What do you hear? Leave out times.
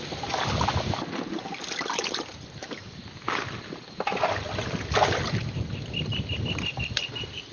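Handfuls of wet, freshly washed okra pods being lifted and dropped onto a heap on a steel table, rustling and knocking together in irregular bursts.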